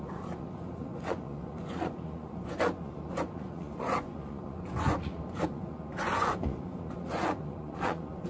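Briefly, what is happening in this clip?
Trowel scraping thin-set mortar across the back of a split-face travertine stone panel, back-buttering it.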